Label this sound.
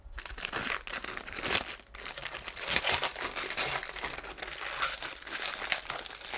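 plastic wrap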